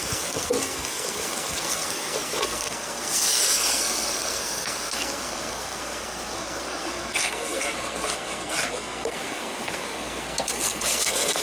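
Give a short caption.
Metal ladle clinking and scraping in a steel pot as it stirs chopped chilies and garlic.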